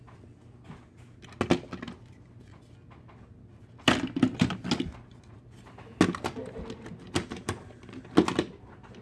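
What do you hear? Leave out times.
Irregular clicks, knocks and rustling from plastic toy trains and track being handled.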